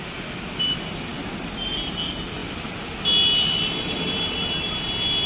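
Steady street traffic noise from a busy road junction. A short high beep comes about a second in, and a long, steady, high-pitched tone sounds from a little past three seconds until near the end.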